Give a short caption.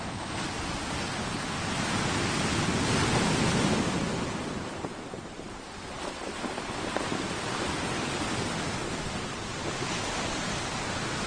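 Pacific surf washing over a beach of smooth volcanic boulders and pebbles.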